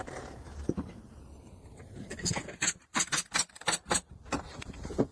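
Pneumatic brad nailer firing a quick run of sharp shots into pallet-wood shelf boards. The run starts a little before halfway and lasts about two seconds. A single light knock comes about half a second in.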